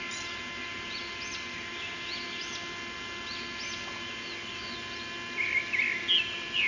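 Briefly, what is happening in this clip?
Small DC electric motor of a miniature tractor running a belt-driven toy grinder, giving a steady whine at one pitch.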